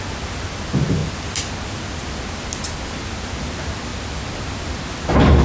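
A soft knock about a second in, a few light clicks, and a louder dull thump about five and a half seconds in, over a low steady room hum.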